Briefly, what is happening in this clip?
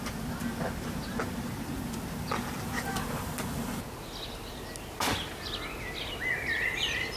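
Outdoor ambience: birds chirping now and then over a low steady hum, with scattered sharp clicks and knocks of dishes and pots being handled.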